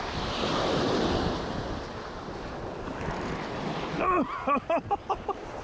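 Small waves breaking and washing over a rocky shore, with wind buffeting the microphone. About four and a half seconds in come a few short voice-like pitched sounds.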